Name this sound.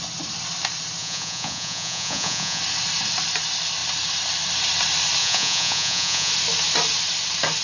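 frying food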